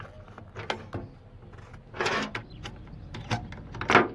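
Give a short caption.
Hand tools clicking and knocking against metal scooter parts as nuts and bolts on a Honda Dio's rear wheel and engine are worked loose. The clicks come in irregular runs.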